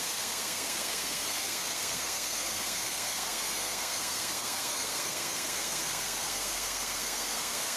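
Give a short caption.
Water rushing steadily down a waterfall and over the boulders of a rocky mountain stream: a constant, even hiss without breaks.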